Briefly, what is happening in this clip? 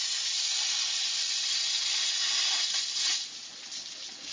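Firefighting hose nozzle spraying water onto burning vegetation with a loud, steady hiss.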